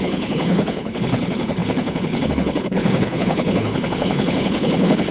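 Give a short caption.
Sikorsky CH-54A flying crane helicopter hovering overhead: a steady, rapid rotor beat with a faint high whine.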